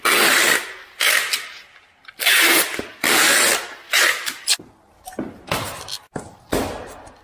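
Black plastic stretch film pulled off its roll and wound around a parcel: a run of about a dozen loud, crackling rasps of unequal length as the film stretches and peels.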